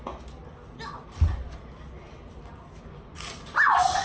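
A few soft knocks and one low thud on the floor, then a child's short high-pitched cry near the end. No toy helicopter motor is heard.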